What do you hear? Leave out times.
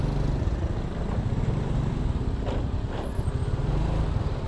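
Small motor scooter's single-cylinder engine running under the rider, the throttle opening and easing off several times, with road and wind noise. The engine stalls when the throttle is released, so it is kept on the gas.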